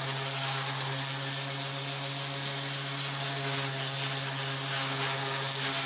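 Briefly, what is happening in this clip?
DeWalt random orbit sander running steadily with 220-grit paper against a wooden axe handle, a final smoothing pass before oiling, with a steady motor hum under the rasp of the abrasive.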